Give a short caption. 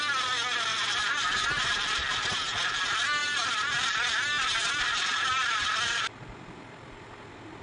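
Culiau Customizer cordless engraving pen running in a high buzzing whine, its pitch wavering as the bit cuts small window openings through clay.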